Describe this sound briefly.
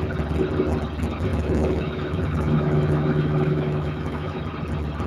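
Piston engine and propeller of a high-wing light aircraft droning steadily in cruise, heard from inside the cabin.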